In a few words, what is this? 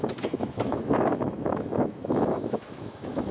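wind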